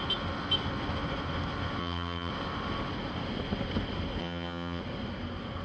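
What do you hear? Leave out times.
Yamaha MT-15's 155 cc single-cylinder engine running steadily at road speed under a wash of wind noise.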